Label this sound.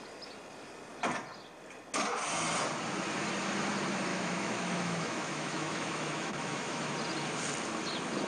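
engine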